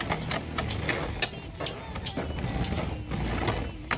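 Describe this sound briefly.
Two Beyblade Burst tops spinning in a plastic stadium: a steady low whirr broken by frequent, irregular sharp clacks as the tops strike each other and the stadium wall.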